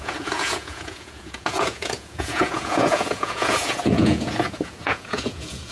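Cardboard toy packaging being rummaged through by hand: faint rustling and scraping with a few sharp clicks and knocks, the loudest cluster about five and a half seconds in.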